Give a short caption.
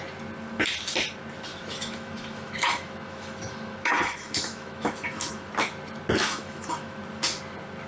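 Two spatulas scraping and knocking against a metal baking tray as roasted potatoes are scooped off it: a dozen or so short, irregular scrapes and taps over a faint steady hum.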